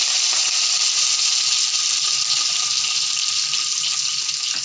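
Chopped onion sizzling in hot oil with a tempering of dried red chillies, lentils, mustard and cumin seeds. A steady loud hiss that eases slightly toward the end.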